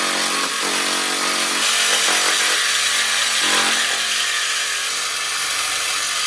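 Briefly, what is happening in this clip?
DeWalt cordless reciprocating saw cutting through a truck's exhaust pipe just ahead of the catalytic converter.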